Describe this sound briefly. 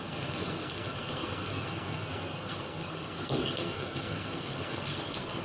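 Hot oil sizzling and crackling as samosas deep-fry, a steady fizz dotted with small pops.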